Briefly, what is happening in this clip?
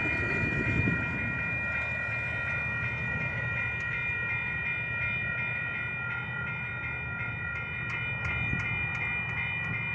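Railroad grade-crossing warning bell ringing continuously, a steady metallic ringing held through the whole stretch, over a low steady rumble.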